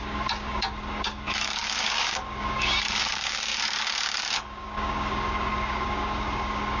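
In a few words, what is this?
impact wrench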